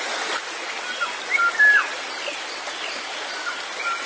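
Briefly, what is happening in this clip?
Running water as a steady rushing hiss.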